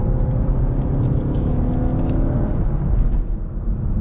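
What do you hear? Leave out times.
2017 Mazda 6's four-cylinder engine and tyre rumble heard from inside the cabin while driving.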